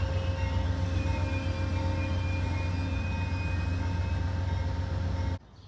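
Amtrak Superliner passenger train rolling slowly past the platform: a loud, steady deep rumble with high, thin squealing tones over it, as the train runs in to stop. The sound cuts off abruptly near the end.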